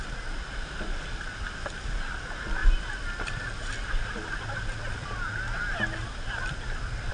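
Water washing along the hull of a moving dragon boat, over a steady low rumble, with no single sound standing out.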